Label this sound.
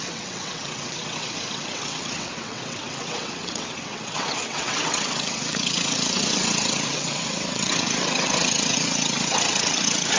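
engine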